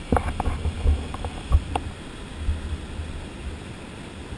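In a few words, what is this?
handling noise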